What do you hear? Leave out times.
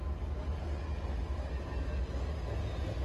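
Long manifest freight train rolling past.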